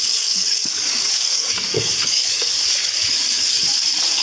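Kitchen faucet running steadily into a stainless steel sink, the stream splashing over a whole raw rooster as it is rinsed and turned by hand. A soft knock about two seconds in is the bird being handled.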